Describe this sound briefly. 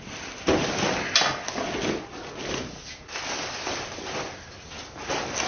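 Plastic wrapping rustling and crinkling as it is pulled off a new steel three-point quick hitch, with a few sharp knocks and scrapes as the hitch is shifted and tipped upright.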